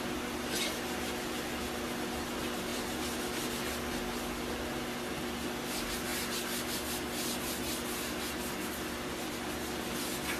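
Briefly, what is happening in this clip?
Wet abrasive scuff pad rubbed by hand back and forth over the painted fiberglass of a truck cap, dulling the paint to prep it for new paint. A steady low hum runs underneath.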